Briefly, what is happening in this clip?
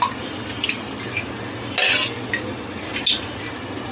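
Stainless-steel kitchen vessels being handled: about a dozen separate metal clinks and knocks as a steel oil can and tins are picked up and set down.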